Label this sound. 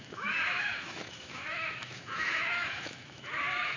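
monkey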